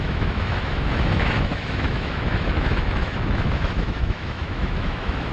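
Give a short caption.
Wind rushing over an action camera's microphone on a moving motorcycle, a steady rough noise, with the Kawasaki Ninja 250SE running underneath at cruising speed.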